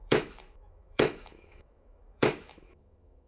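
Rifle shots: four sharp reports about a second apart, each followed by a short echo.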